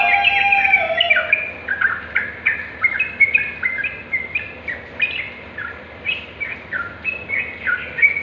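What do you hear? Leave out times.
Yellow-vented bulbul singing: a long, continuous run of quick, bubbly chirping notes.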